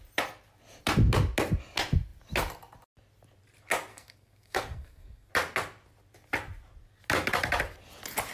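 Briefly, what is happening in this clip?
Fidget toys being handled and set down on a paper sheet: irregular taps, clicks and thuds, some in quick clusters.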